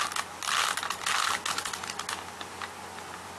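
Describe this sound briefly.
Plastic Rubik's cube being turned by hand.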